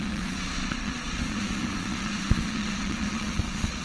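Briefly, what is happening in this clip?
Sea-Doo jet ski engine running at speed.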